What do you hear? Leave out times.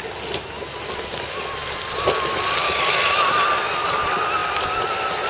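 Scale RC crawler trucks driving over dry leaf litter: a steady crackle and crunch of leaves under the tyres.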